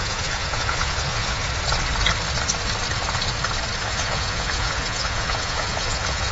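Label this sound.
pouring water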